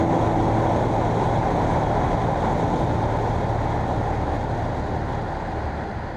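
Light aircraft's engine and propeller running steadily in flight, a dense drone that slowly fades down over the last few seconds.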